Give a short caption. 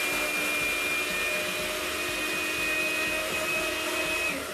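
Two small electric blade coffee grinders running at once, grinding dry-roasted coriander seeds.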